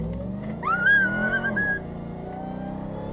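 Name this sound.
car engine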